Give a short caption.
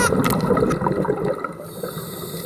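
Scuba diver breathing through a regulator, heard underwater: a short hiss on each inhale.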